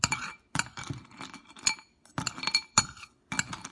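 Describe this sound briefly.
Metal spoon clinking and scraping against a ceramic bowl and the ice cubes in it: many irregular sharp clinks with a short ring.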